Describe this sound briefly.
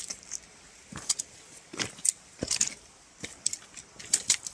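Hiking boots and trekking-pole tips on a rocky, gravelly trail.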